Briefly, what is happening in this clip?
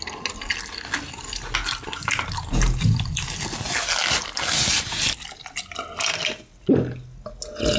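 Close-miked wet chewing and slurping of spicy stir-fried instant noodles, with many small clicks and smacks.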